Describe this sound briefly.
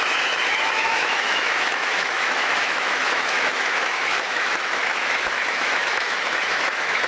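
Audience applauding steadily.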